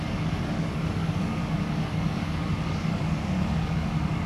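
Steady, even rumble of jet airliner engines, with a faint high whine above it.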